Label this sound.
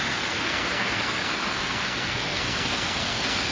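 rushing noise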